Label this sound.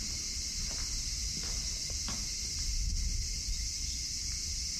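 footsteps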